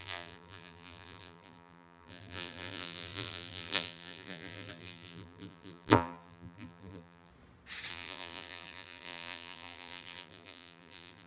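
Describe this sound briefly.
Kitchen knife slicing Korean radish on a plastic cutting board.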